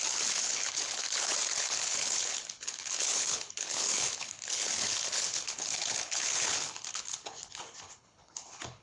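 Clear plastic packaging bag crinkling in irregular bursts as it is opened and a paper border punch on its backing card is pulled out. The crinkling dies down about three-quarters of the way through, leaving a few light clicks of handling.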